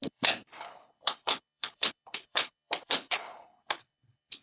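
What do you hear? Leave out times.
Small magnetic balls clicking and clacking as they snap onto one another and are pressed into a block, an irregular run of sharp clicks with two short pauses.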